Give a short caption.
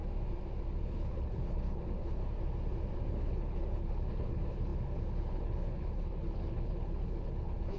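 Truck cab engine and road noise while driving: a steady low rumble with no change in pace, heard from inside the cab.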